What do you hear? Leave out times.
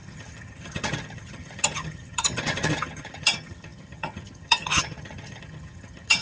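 Metal spoon stirring a thick vegetable curry in a stainless steel pot, scraping through the food and clinking against the pot's sides in irregular sharp clinks over a low steady hum.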